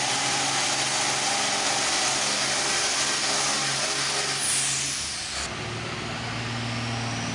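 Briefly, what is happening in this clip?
Two diesel pulling tractors, one after the other, running hard under sled load. The first engine runs with a very high turbo whistle that climbs.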